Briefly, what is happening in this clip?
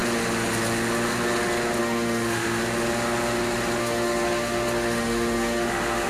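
Loud, steady drone of a John Deere self-propelled forage harvester picking up and chopping a grass swath at close range, together with the engine of the tractor running beside it. The drone holds a constant hum with no change in speed.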